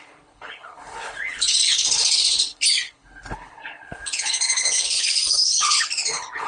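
Fischer's lovebirds calling: bursts of high-pitched, rapid chattering, one about one and a half seconds in and a longer one in the middle, with softer calls near the end.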